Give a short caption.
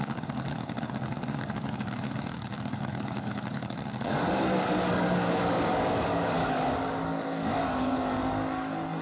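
Top Fuel dragster engines running steadily at the starting line.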